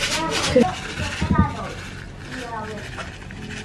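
Small plastic packet rustling as it is handled and shaken out, mostly in the first second and growing faint after, with faint voices in the background.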